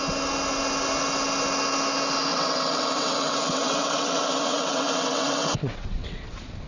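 Handheld electric air pump running steadily, blowing air into an inflatable air mattress. It cuts off abruptly about five and a half seconds in, followed by a few soft knocks.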